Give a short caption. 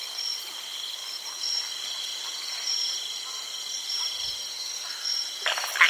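Steady high insect trilling in the night.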